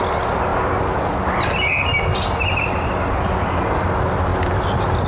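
Small birds chirping in short bursts, about two seconds in and again near the end, over a steady outdoor background hiss.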